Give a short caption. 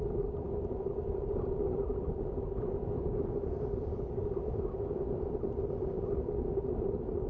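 Wind and road noise on a bicycle-mounted action camera at about 35 km/h: a steady rush with a low drone.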